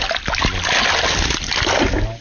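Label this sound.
water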